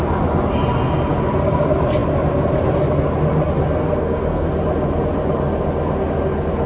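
Deckel FP 4A universal milling machine running with its spindle turning, no cut: a steady mechanical hum with a constant faint whine.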